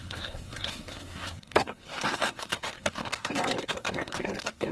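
Hard plastic toy blasters clattering and knocking together as they are handled and rummaged through in a plastic storage tub: a quick, irregular run of clicks and rattles.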